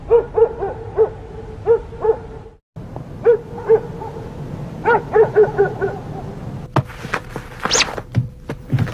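Short, pitched animal calls, repeated in two runs of about half a dozen each. Near the end come several sharp clicks and rustles.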